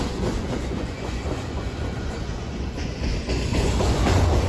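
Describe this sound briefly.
Freight train's open-top hopper cars rolling past close by: a steady rumble and clatter of wheels on the rails.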